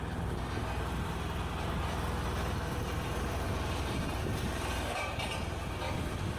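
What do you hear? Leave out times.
Diesel engines of a tandem-drum asphalt roller and a dump truck running steadily, with a couple of sharp knocks.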